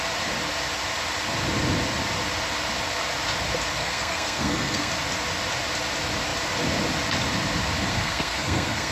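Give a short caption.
Steady low hiss and hum of room tone.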